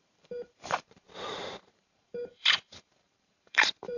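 A faint short beep recurs about every two seconds, like a hospital patient monitor. Several sharp clicks and brief handling noises come between the beeps, the loudest about two and a half seconds in and another near the end.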